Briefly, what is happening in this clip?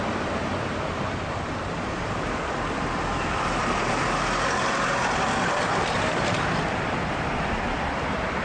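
Diesel city bus driving past on a narrow street, its engine note rising as it pulls away, over steady street traffic noise.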